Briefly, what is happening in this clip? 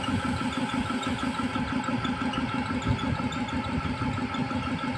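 Old belt-driven piston air compressor running under load, its electric motor and pump going with a rapid, even pulse as it refills the tank toward 120 PSI after cutting back in automatically.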